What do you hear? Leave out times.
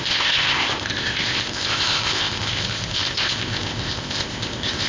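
Vacuum-sealed plastic wrapping being cut open and peeled off a whole beef scotch fillet, crinkling and tearing, with a few sharp knocks.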